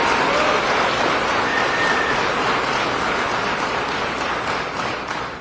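Audience applauding, the clapping fading out near the end.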